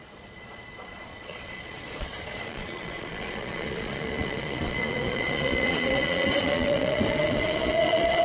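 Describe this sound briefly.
Southern Class 377 Electrostar electric multiple unit passing along the platform, its traction motors whining with a rising pitch as its wheels clatter over the rail joints.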